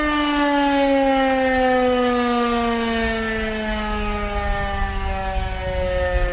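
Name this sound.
siren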